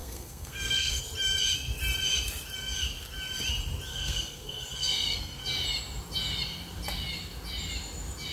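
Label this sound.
bird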